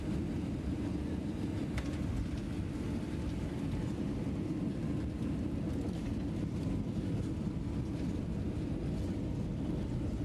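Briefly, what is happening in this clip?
Steady low rumble inside an airliner's cabin as it rolls along the runway after landing: the wheels on the runway and the jet engines.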